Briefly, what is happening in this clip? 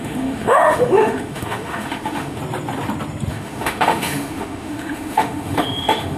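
A dog lapping milk from a steel pot: a steady run of wet lapping clicks, broken by irregular louder sharp clicks and knocks.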